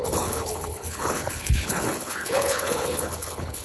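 Siberian husky moving on loose gravel: faint crunching and scraping of paws, with two short whines and a single low thump about halfway through.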